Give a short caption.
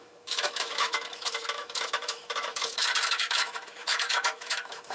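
Small metal screws and nuts clinking and rattling as they are handled in a metal parts dish.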